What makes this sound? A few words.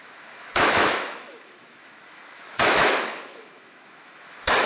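rifle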